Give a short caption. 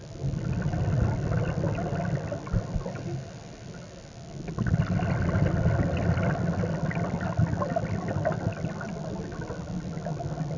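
Scuba regulator exhaust bubbles heard underwater through the camera housing.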